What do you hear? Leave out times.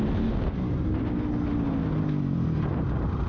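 Honda CRF450R's single-cylinder four-stroke engine under way.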